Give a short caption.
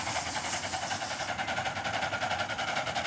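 Ride-on miniature railway train with its loaded passenger cars rolling past on the narrow-gauge track, the wheels clattering rapidly and steadily on the rails.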